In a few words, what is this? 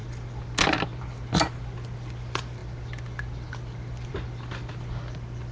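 knocks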